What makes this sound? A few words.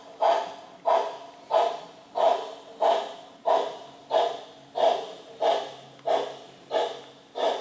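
model locomotive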